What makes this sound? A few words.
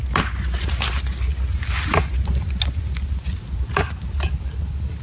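wood crack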